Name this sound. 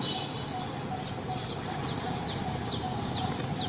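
motorcycle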